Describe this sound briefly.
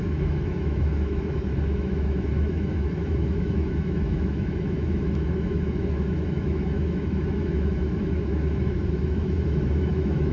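Jet airliner heard from inside the passenger cabin while taxiing: a steady low engine rumble.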